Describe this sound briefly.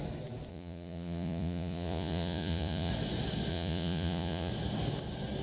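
Chiba Urban Monorail suspended train running slowly into a station platform and drawing to a stop, its drive and running gear giving a steady hum and rumble.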